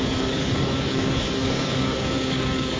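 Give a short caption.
1993 Kawasaki 650SX stand-up jet ski's two-stroke twin engine running steadily under way.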